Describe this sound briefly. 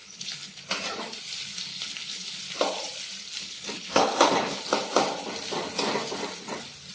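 Freshly added sliced onions sizzling in hot oil in a kadhai, with a metal spatula scraping and knocking against the pan as they are stirred. The sizzle is a steady hiss.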